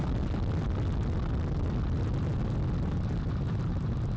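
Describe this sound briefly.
Space Launch System rocket at liftoff, its four RS-25 core-stage engines and two solid rocket boosters making a steady low rumble with a crackling texture.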